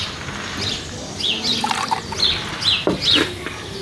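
Songbirds chirping in quick, short falling notes throughout, with a single sharp knock about three seconds in.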